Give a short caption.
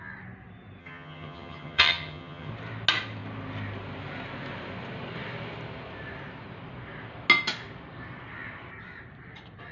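Water poured into an open pressure cooker over raw meat and vegetables, a steady splashing, with several sharp clinks against the pot.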